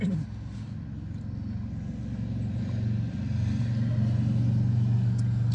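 A motor vehicle's engine giving a low, steady hum that grows louder over a few seconds and then holds, heard from inside a car.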